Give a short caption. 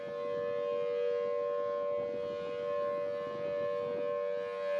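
Federal Signal Thunderbolt 1000BT outdoor warning siren sounding its steady alert, a loud held chord of several tones that does not rise or fall in pitch.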